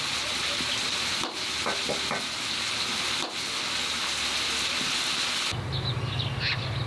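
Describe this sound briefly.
Sliced potatoes and tomato frying and sizzling in a wide metal pan over a wood fire, with a few sharp clicks of a metal spatula against the pan.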